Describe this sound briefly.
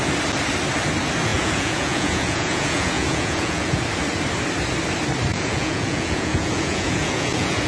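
Steady roar of a river in flood, muddy water rushing past in a torrent.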